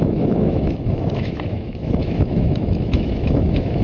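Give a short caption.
Downhill mountain bike rattling and clicking over a dirt trail at speed, under heavy wind buffeting on the microphone.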